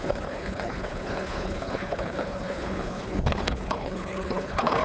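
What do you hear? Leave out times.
BMW R1200GS Adventure's boxer-twin engine running at a steady speed, a constant hum under road noise.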